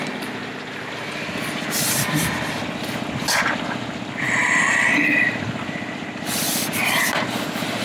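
Heavy rain falling on a wooden deck, a steady hiss heard through a window screen, with handling noises from the phone, a short pitched sound about five seconds in and a sharp click a little after seven seconds.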